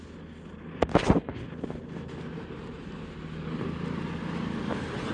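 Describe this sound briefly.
CrossCountry Voyager diesel multiple unit running past at low speed: diesel engine drone and wheel noise building up.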